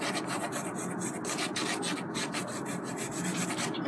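AnB Eagle graphite pencil hatching on drawing paper: faint, quick back-and-forth strokes scratching against the paper, several a second.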